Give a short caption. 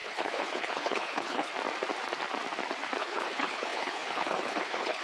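Steady rain falling, a dense, unbroken patter of drops.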